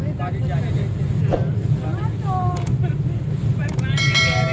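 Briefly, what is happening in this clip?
Steady low rumble of a car cabin driving on a wet road in heavy rain.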